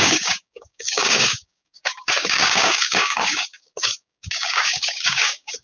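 Plastic bubble wrap crinkling and crunching as it is handled and pulled off a stack of notebooks. It comes in irregular bursts of about a second each, with short gaps between.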